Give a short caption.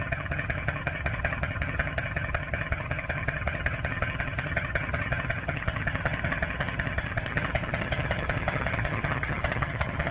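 Yamaha XV1600's air-cooled V-twin engine, fitted with Highway Hawk slip-on exhausts, running at a steady idle.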